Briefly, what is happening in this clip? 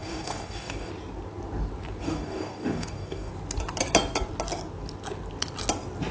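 A metal spoon clinking and scraping against a glass bowl and plate.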